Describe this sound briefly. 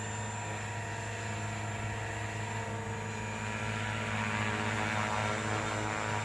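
JR Forza 450 electric RC helicopter hovering: a steady drone of rotor blades and motor whine that swells a little and eases back as it turns.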